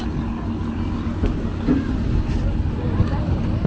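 A fishing boat's engine running steadily with a low drone, under people's voices talking in the background.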